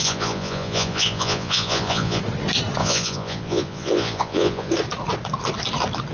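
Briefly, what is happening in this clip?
Close-miked crunching and chewing of raw salad vegetables.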